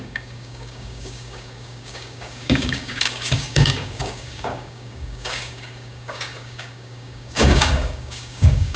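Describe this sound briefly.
Handling noise from two polymer-framed 9mm pistols, a Tara TM-9 and a CZ P-10 F, on a hard tabletop: irregular clicks, knocks and rubs as they are picked up, turned over and set down, a few knocks sharper than the rest. A steady low hum sits underneath.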